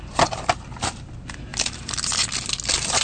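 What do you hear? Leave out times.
Plastic wrapper of a trading-card pack being torn open and crinkled by gloved hands, a dense run of irregular crackles and rustles.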